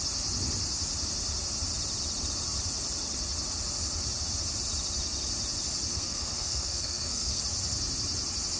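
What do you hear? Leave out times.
A steady, high-pitched chorus of singing insects in long grass, with a low rumble underneath.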